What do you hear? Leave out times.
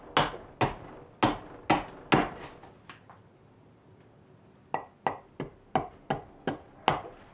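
Raw birch block being struck again and again with a steel edge tool as it is roughed out.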